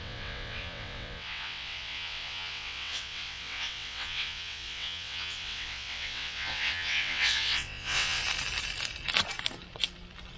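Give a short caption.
Sausages and green peppers sizzling in a frying pan over a wood-fired hobo stove, with the fire crackling.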